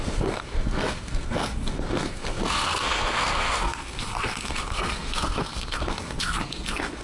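Close-miked crunching and chewing of crushed, matcha-powdered ice: a dense run of sharp, irregular crackles, with a metal spoon scraping in a plastic bowl as the next spoonful is scooped.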